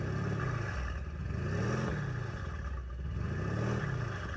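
Mercedes-AMG C63 S's tuned twin-turbo V8 starts up loud and is revved three times, each rev rising and falling back, kept below about 4,000 rpm while a hydrogen carbon cleaner feeds its intake.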